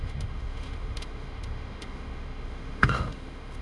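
A single sharp knock with a short ring about three seconds in, a soy sauce bottle set down into a metal cup holder, preceded by a few faint small clicks. A low steady rumble of wind runs underneath.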